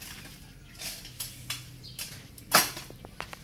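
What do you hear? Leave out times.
Ice being scooped out of a plastic cooler box: scattered scraping and rattling.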